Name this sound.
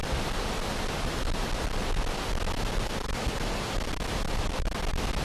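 river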